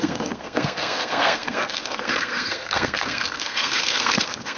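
Paper rustling and crinkling in quick, irregular bursts as old photographs and papers are handled and shuffled by hand.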